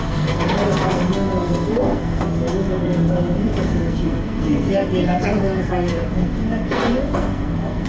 neighbourhood café, south cologne, may 30, 2008. - project: "hasenbrot - a private sound diary"